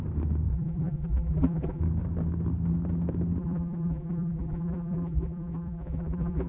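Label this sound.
fireworks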